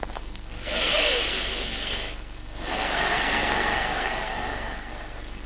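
A person breathing in a forward fold: a soft inhale about a second in, then a longer, slower exhale.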